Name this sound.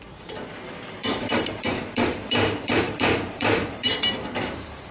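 spoon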